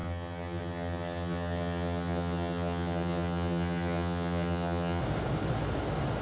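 8000 BTU portable air conditioner running with a steady fan noise; right at the start its compressor kicks in and adds a low hum, the unit's power draw jumping from about 214 to about 850 watts.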